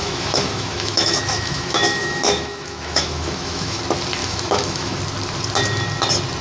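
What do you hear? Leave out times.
Sliced shallots, green chillies and pandan leaf sizzling in oil in a stainless steel wok, while a metal ladle stirs them, scraping and clinking against the pan in repeated sharp strokes.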